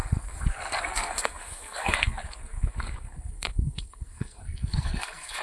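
Wind buffeting the microphone in irregular low rumbles, with water sloshing and grass rustling as a man wades through reeds along the lake's edge.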